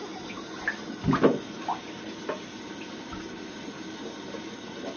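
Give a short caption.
Water running from a handheld shower into a bathtub, with splashing in the shallow water.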